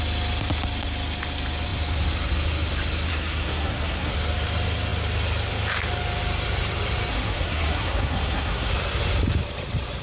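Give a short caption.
A car engine idling with a steady low hum.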